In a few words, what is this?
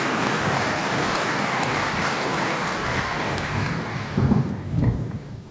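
applause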